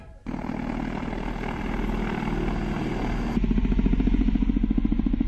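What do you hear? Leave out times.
Sharp metal clanks and knocks as ground crew handle the Ka-52M's unguided-rocket pod.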